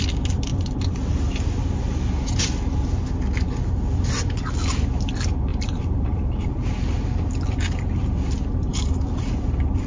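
Sauce packet being squeezed out, then crinkle-cut fries picked from a plastic container and chewed with short, scattered crunches. Under it runs a steady low rumble of the car interior.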